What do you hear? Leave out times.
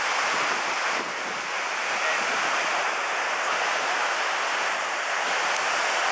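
Ocean surf breaking and washing up a sandy beach, a steady rushing noise with wind on the microphone.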